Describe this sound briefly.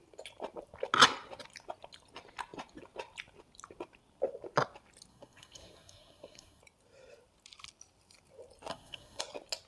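Close-miked chewing of chilli chicken and green capsicum pieces, with crisp crunches and wet mouth clicks coming in irregular bursts.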